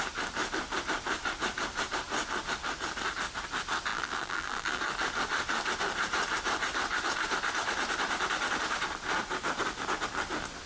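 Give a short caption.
Long natural fingernails scratching across a black leather-covered pad.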